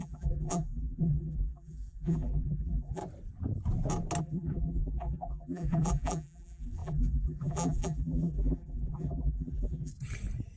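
Knocking and rumbling on a small fishing boat drifting with its outboard not running: an uneven low rumble with scattered sharp knocks and clicks of gear and hull.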